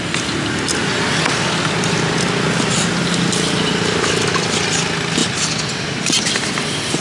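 Cleaver chopping grilled sausages on a chopping board: a few sharp knocks, spaced irregularly. Under them a motor vehicle's engine hums steadily and swells in the middle.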